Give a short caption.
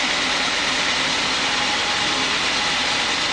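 Band sawmill running steadily, its wide steel blade sawing through a teak log.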